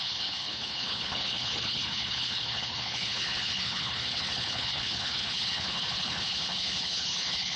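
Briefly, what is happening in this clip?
Large sawmill band saw running steadily as a log is pushed through it: a constant high hiss over a low machine hum.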